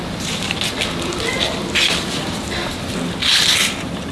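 A knife cutting soft ropes of fuchka dough into small pieces on a cloth: a few quiet, short scraping sounds, the clearest about three and a half seconds in.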